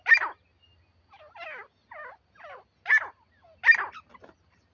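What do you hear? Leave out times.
Grey francolins (Indian grey partridges) calling.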